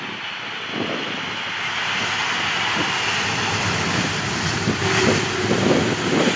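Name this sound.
airplane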